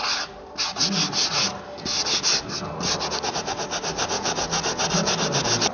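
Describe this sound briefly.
Hand sanding on wood with a sanding block.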